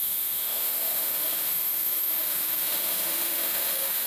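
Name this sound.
drone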